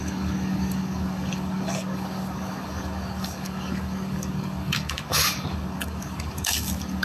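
A few short, sharp knocks of a small hammer cracking ice, spaced apart near the end, over a steady low hum.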